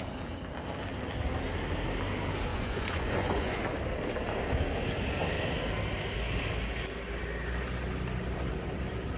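Low steady rumble of a motor vehicle's engine running, with a single sharp knock about four and a half seconds in.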